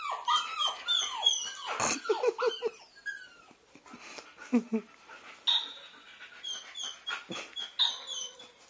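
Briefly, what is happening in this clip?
A dog whimpering and yelping: many short, high cries that each fall in pitch, coming in quick runs with brief pauses.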